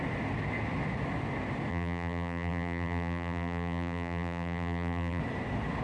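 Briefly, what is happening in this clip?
Cabin noise of a Shinkansen running at speed: a steady rumble and rush with a faint high whine. It grows gradually quieter.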